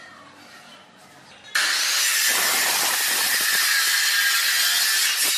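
Handheld electric circular saw cutting through a wooden baluster: a loud, steady whining saw noise that comes in suddenly about a second in.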